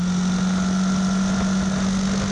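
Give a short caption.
KTM 690 Duke's single-cylinder engine running hard at road speed under heavy wind and road noise.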